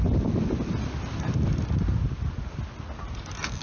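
Wind buffeting the microphone in uneven gusts on an open yacht deck at sea, with a brief rustle near the end.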